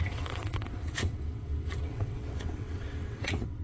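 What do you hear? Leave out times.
A few sharp metallic clicks.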